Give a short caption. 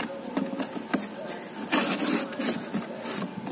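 Corrugated cardboard shipping box being handled and its flaps pulled open.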